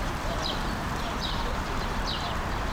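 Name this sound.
footsteps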